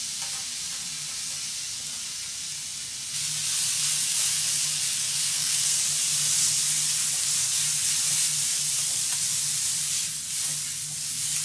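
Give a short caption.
Vegetable fried rice sizzling on a teppanyaki iron griddle, with a metal spatula scraping and tapping as it is stirred.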